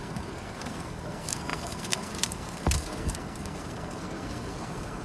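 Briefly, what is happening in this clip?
Outdoor ambience: wind on the microphone over a low steady hum, with scattered short rustles and taps.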